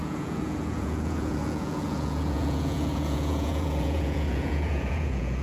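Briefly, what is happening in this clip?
Diesel engines of a Manitou rotating telehandler and a truck-mounted crane running steadily while lifting.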